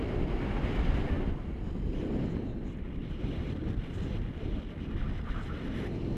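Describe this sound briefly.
Wind buffeting the microphone of a camera held out on a selfie stick during a paraglider flight: a loud, steady low rush that rises and falls in strength.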